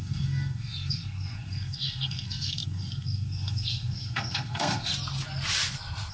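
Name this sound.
rooster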